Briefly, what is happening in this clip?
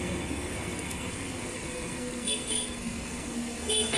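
Street traffic noise with a vehicle engine running.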